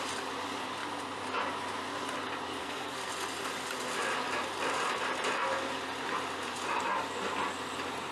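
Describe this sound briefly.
Heavy tracked hydraulic excavators running steadily during bridge demolition.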